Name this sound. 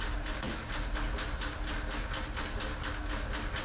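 aircraft engine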